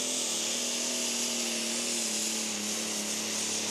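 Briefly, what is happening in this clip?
Light super stock pulling tractor's engine running flat out at high, steady revs during a pull.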